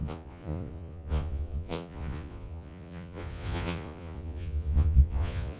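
Footsteps on concrete paving stones: a few light, irregular steps over a low rumble on the microphone.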